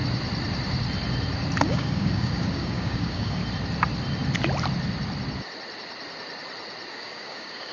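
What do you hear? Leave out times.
Crickets chirping steadily in a dense, fast-pulsing chorus.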